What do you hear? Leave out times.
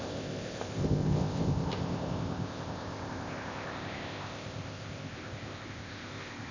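Ocean surf breaking and washing up a sandy beach, with a low rumble of wind on the microphone.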